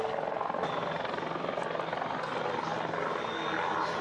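Eurocopter Tiger twin-turboshaft attack helicopter in flight overhead, its rotor beating in a steady rapid chop over the engine noise.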